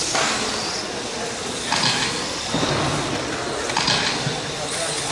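Electric 1/12-scale on-road RC race cars running laps, a continuous whirring hiss of motors and tyres with sharp surges every second or so as cars pass and accelerate.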